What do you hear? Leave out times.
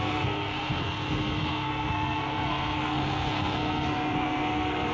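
Richpeace computerized single-needle quilting machine running, stitching through a padded quilt as its head travels along the gantry: a steady machine hum with several held tones.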